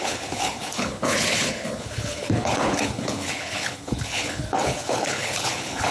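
A fork beating flour into a thick beaten-egg batter in a plastic bowl: irregular quick clacks and scrapes of the fork against the bowl, with soft squelches of the batter.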